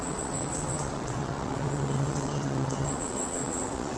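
Small bird singing very high, thin drawn-out notes with a few short high chips between them, over a steady low background rumble.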